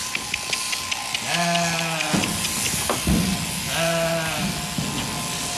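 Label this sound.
sheep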